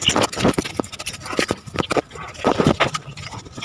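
Weeds being pulled by hand from garden soil: irregular scratching and crackling of leaves, roots and earth, with a sharper snap about two and a half seconds in.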